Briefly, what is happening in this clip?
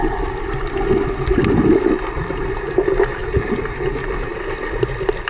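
Underwater sound picked up by a submerged camera while snorkelling.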